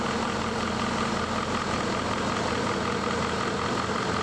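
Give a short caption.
Caterpillar 3208T turbocharged V8 diesel engine running out of a vehicle, on the shop floor.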